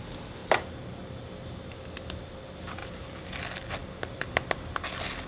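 Toasted baguette slice scraped through sauce in a metal tray, a scraping, crackly noise with several light clicks in the second half. A single sharp knock about half a second in, over a steady low hum.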